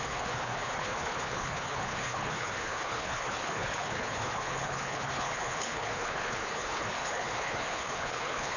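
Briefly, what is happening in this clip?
Steady rain, an even hiss that runs unchanged throughout, with a few faint clicks.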